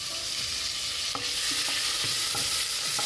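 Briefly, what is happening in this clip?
Diced bacon sizzling in hot olive oil and butter in a stainless steel pot.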